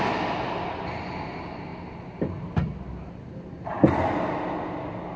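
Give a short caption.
Racquetball rally: several sharp smacks of the ball off racquets and the court walls, each with a long echo in the enclosed court.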